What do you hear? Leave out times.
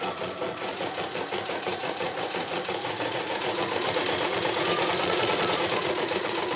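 CNY E960 computerized embroidery machine stitching a design, the needle running in a fast, even rhythm as the embroidery arm moves the hoop.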